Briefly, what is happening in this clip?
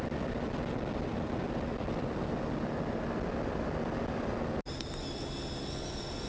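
Bajaj Pulsar NS160's single-cylinder engine pulling hard at speed under full throttle, heard through heavy wind rush.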